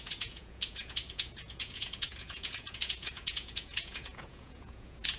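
Typing on a computer keyboard: a fast, steady run of keystrokes for about four and a half seconds, a pause of about a second, then a few more keystrokes near the end.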